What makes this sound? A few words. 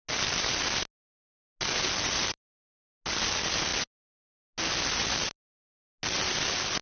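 static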